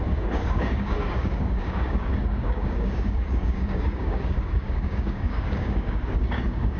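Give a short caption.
Freight train's steel gondola cars rolling past close by: a steady, loud rumble and clatter of wheels on the rails.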